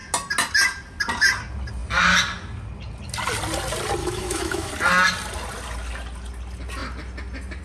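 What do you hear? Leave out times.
Water poured from an enamel bucket into a samovar's water chamber.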